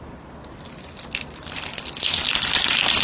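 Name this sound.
bead slime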